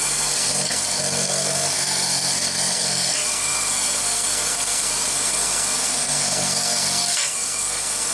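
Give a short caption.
Bench grinder running with a wire wheel while a rusty axe head is pressed against it to strip the rust.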